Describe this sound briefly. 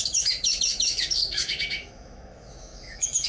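Yellow-faced siskin singing: long runs of fast, high twittering and trills, broken by a few short pauses.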